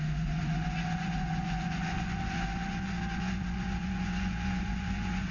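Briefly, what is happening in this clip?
Race car engine heard from the open cockpit under way.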